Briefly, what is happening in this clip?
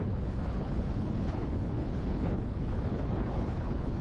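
Steady wind rushing over the microphone, mixed with the road and tyre noise of a car driving along.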